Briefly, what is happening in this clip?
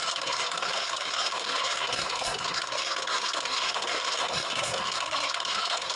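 Cooper 2 hp horizontal open-crank stationary engine running with a steady mechanical clatter.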